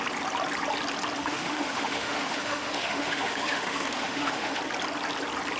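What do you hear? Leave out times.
Shallow stream flowing over rounded stones: a steady babble and trickle of water.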